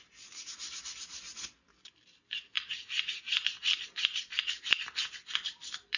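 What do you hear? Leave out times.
Sandpaper rubbed by hand over a small metal scale part in quick back-and-forth strokes, a hissy scrubbing.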